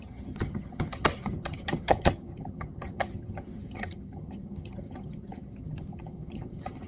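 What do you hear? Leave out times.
A cat eating dry kibble from its bowl.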